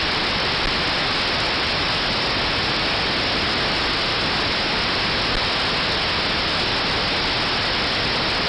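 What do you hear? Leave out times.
Loud, steady static hiss like white noise.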